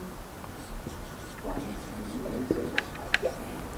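Marker pen writing on a flip-chart pad, with a few short scratchy strokes about three seconds in. Faint murmured voices underneath.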